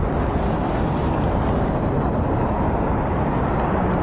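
Steady low rumbling noise with no distinct events, wind on the microphone over distant city traffic.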